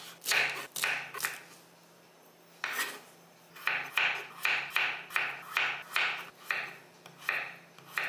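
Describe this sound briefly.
Lentils and dried red chillies dry-roasting in an aluminium kadai, stirred and scraped with a wooden spatula, with some ringing from the pan.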